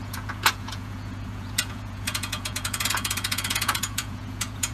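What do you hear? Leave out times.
Pickup truck engine idling steadily at the ramp, with a boat trailer's hand winch being worked.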